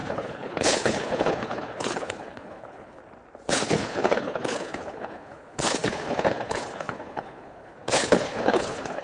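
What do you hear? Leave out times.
Kalimbo 16-shot consumer firework battery firing its shots in sequence.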